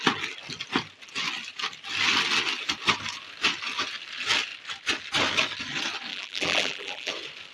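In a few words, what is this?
plastic bag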